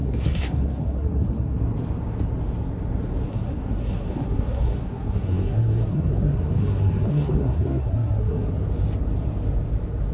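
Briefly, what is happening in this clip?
Truck engine and tyre noise while driving uphill: a steady low rumble.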